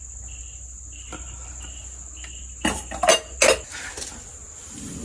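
Metal cooking pots and utensils clanking sharply three or four times, about three seconds in, over a steady high cricket trill.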